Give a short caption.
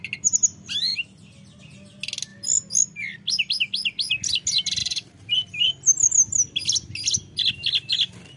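Male hill blue flycatcher singing in full voice: rapid, high, varied warbling phrases broken by short pauses.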